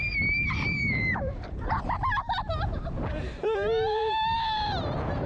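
People screaming as they drop from a bridge on a rope swing: one long high scream that cuts off a little under one and a half seconds in, then a second long scream from about three and a half seconds in, with wind rushing over the camera microphone during the fall.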